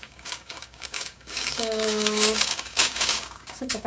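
Tissue paper and paper packing crinkling and rustling in irregular bursts as it is handled, loudest about three seconds in. A short hummed 'mm' sounds a little after halfway.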